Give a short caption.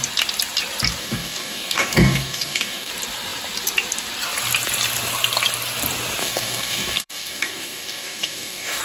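Egg-battered flounder fillets frying in olive oil and butter: a steady sizzle, with drips of batter and many short clicks and knocks as the fillets are handled in the pan.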